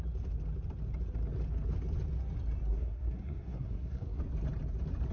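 Car cabin rumble while driving over a rough unpaved road: a steady low drone from the engine and tyres, with a few light knocks from the car jolting.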